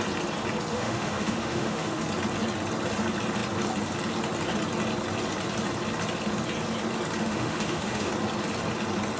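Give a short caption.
Bathtub tap running steadily, filling the tub with water.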